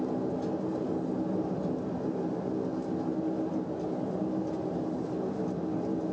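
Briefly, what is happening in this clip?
Steady drone of a Bombardier Dash 8-400's Pratt & Whitney PW150A turboprops and six-bladed propellers heard inside the cabin, a hum of several steady tones at taxi power.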